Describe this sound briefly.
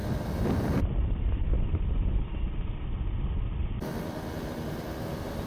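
Yamaha Y15ZR motorcycle engine running while riding, heard from the rider's position.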